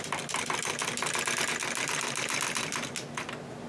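Tru-Knit circular sock machine being hand-cranked through three quarters of a round, clicking rapidly and evenly at about nine clicks a second. The clicking stops about three and a half seconds in.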